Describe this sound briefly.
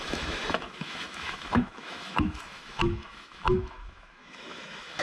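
Axe poll tapping plastic felling wedges into the back cut of a small tree.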